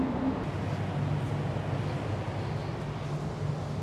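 Steady low hum of a yacht transporter ship's engines and machinery under a constant rushing noise, as heard on deck at sea.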